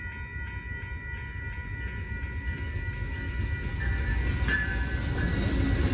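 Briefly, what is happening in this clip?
Railroad crossing bell ringing steadily while Amtrak's California Zephyr passes.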